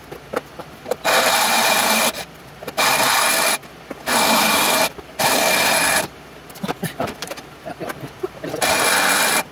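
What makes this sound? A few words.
drill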